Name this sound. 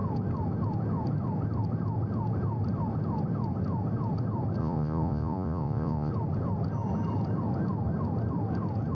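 siren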